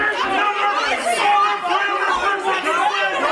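Several people talking loudly over one another at the same time, a jumble of overlapping voices.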